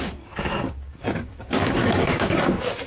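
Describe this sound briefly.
A cardboard parts box being handled and opened by hand.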